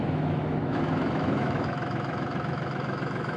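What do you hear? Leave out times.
The three-cylinder turbo diesel of a 2022 John Deere 5075E tractor runs steadily as the tractor drives over gravel.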